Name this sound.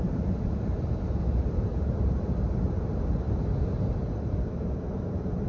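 car wash dryer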